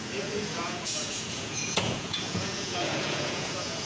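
A butcher's cleaver striking a wooden chopping block once, sharply, about two seconds in, with a couple of lighter knocks around it. Voices talk in the background.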